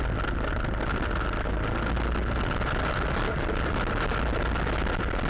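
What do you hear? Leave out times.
Quad bike (ATV) engine running hard while riding over sand dunes, loud and rough throughout with a steady whine.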